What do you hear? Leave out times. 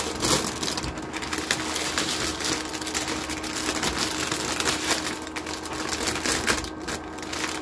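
Plastic packaging crinkling continuously as it is handled and stuffed back into a bag.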